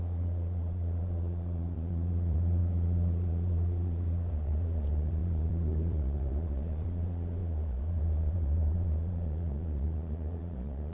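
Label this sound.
rumble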